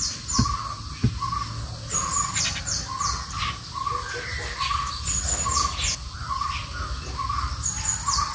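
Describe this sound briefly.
Birds calling.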